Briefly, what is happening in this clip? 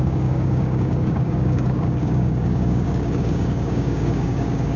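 Alexander Dennis Enviro400 double-decker bus (Trident 2 chassis, Euro 5 engine, Voith automatic gearbox) heard from inside the saloon while under way.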